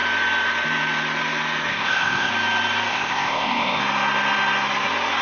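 Babyliss hot air brush running: its fan motor gives a steady rush of air with a thin high whine as it dries hair.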